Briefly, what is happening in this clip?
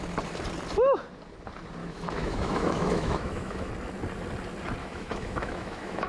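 Mountain bike descending a dirt trail: tyres rolling over dirt and roots, with steady rumbling noise and occasional clicks and knocks from the bike.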